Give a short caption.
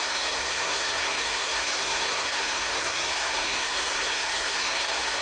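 Static hiss from a P-SB7 spirit box sweeping through radio stations: a steady rush broken by faint short choppy fragments.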